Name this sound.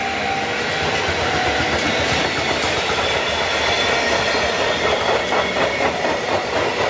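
freight train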